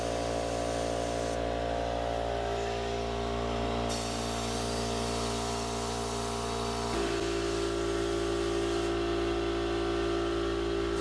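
Compressed air from an air blow gun blasting into a 3-inch pipe to flush out drilling shavings: a loud, steady hiss with whistling, droning tones that jump to a new pitch about halfway through.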